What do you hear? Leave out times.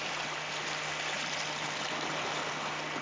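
Sea water washing against a rocky shore: a steady hiss of surf, with a steady low hum underneath.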